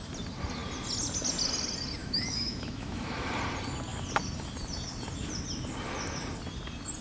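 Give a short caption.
Wild birds chirping and singing in short scattered phrases over a faint steady low rumble of outdoor background noise.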